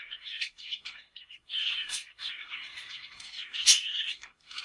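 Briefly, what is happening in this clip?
Parrots chattering.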